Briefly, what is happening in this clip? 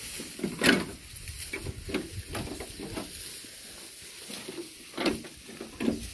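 Cattle pulling and chewing cut grass.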